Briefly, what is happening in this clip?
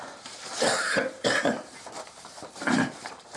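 A person coughing and clearing their throat in three short bursts.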